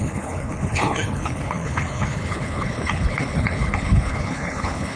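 A run of light metallic clinks, about three a second, over a steady low rumble, with a dull thump just after the clinks stop.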